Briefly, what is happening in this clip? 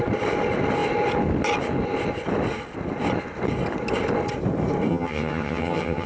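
Wind rumbling on a helmet camera's microphone while a horse moves at pace across grass, with irregular knocks from its hoofbeats and tack.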